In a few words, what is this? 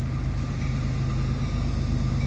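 train horn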